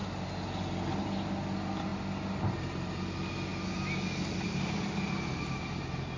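Diesel engine of a barge-mounted Kato HD450 long-reach excavator running steadily as the barge moves off along the canal, with a single sharp clank a little under two and a half seconds in.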